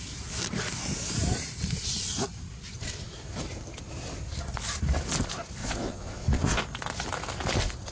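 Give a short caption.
Sharp knocks and clatters of someone handling things and moving about a boat's centre console, with stretches of rustling hiss between.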